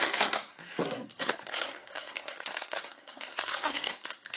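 Silver foil figure bag crinkling and crackling as it is pulled out of a cardboard blind box and torn open by hand, in a run of irregular bursts.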